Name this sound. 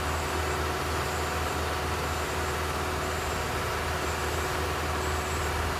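truck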